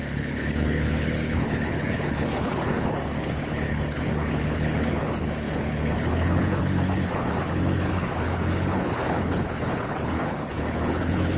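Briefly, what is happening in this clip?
ATV engine running under way, its pitch rising and falling several times as the throttle and speed change.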